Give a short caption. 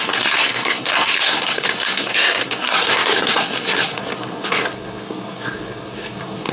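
Foil trading-card pack wrapper crinkling and tearing as the pack is opened.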